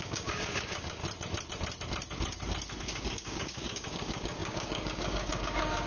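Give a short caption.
Kubota ER-series single-cylinder diesel engine of a Kubota ZK6 walk-behind tiller idling steadily with a rapid, even knock.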